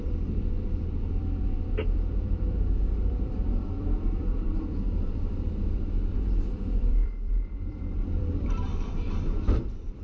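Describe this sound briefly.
Caterpillar 320E excavator's diesel engine running steadily under load, heard from inside the cab as a deep, continuous rumble while the arm digs and moves soil.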